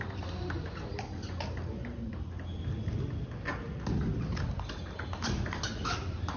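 Table tennis ball struck back and forth in a rally: a run of sharp clicks of the ball on the bats and the table, starting about three and a half seconds in.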